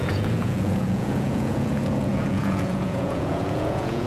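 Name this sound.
car engine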